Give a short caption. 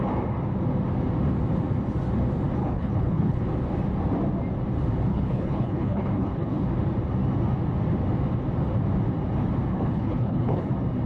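Running sound inside a JR East E721 series electric train at steady speed: wheel and rail noise with a steady hum from its Mitsubishi IGBT VVVF inverter traction motors.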